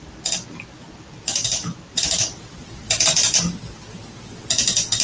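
Clicking on a Chromebook while working in a painting app: short clusters of several quick clicks, with a new cluster about every second.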